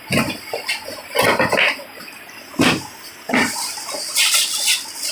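A red cardboard shoebox and shoes being handled and set down on artificial turf: a scattered series of light knocks and clicks with brief rustling.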